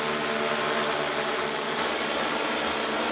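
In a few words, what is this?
drone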